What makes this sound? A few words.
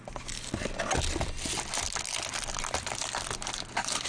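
foil wrapper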